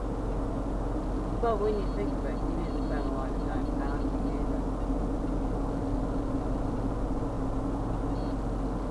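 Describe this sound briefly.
Steady road and engine noise inside a car cruising at highway speed, recorded by a dashcam.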